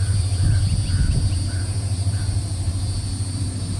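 Outdoor ambience of steady high-pitched insect buzzing over a low steady rumble, with a series of five short calls, about two a second, that stop about halfway through.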